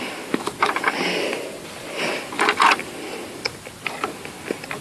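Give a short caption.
Light clicks and taps of small plastic toy pieces being picked up and set down.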